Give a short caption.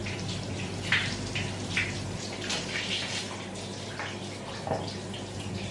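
Shower running in a tiled stall: a steady hiss of spray from a handheld shower head, broken by irregular splashes and spatters as the water hits a person's head, hands and face while she washes her hair.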